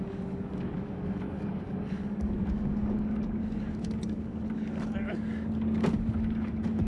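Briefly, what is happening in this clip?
A truck engine running steadily, with a few loud bangs of gunfire over it.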